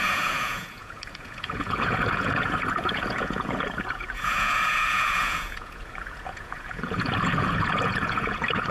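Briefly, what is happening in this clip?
Scuba diver breathing through a regulator underwater.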